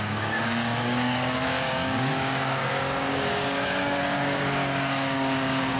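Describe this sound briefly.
Holden VS Calais engine held at high revs during a burnout, with the rear tyres spinning and squealing against the pavement.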